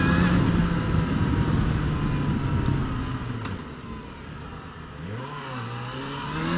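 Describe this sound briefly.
Motorcycle engine under way, rising in pitch as it pulls away.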